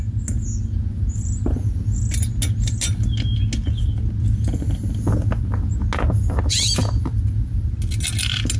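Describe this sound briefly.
Scattered small metallic clicks and clinks from a steel HVAC blend door actuator mounting bracket and its small screws being handled, over a low steady rumble.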